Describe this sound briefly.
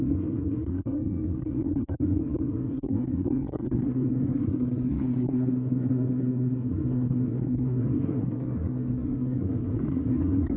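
ADL Enviro 200 Dart single-deck bus on the move, heard from on board.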